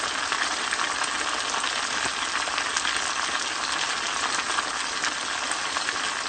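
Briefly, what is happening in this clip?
Marinated whole chicken, split in half, sizzling in a little olive oil in a large stainless-steel kadai over medium heat: a steady frying hiss with fine crackles throughout.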